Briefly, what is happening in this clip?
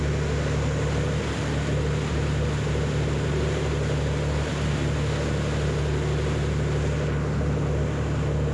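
Steady low hum of a tour boat's engine, heard on board while cruising, over an even rush of wind and water noise.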